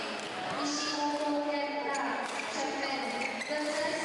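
People talking close by in a large echoing hall, with a few sharp knocks of badminton rackets striking the shuttlecock during a rally.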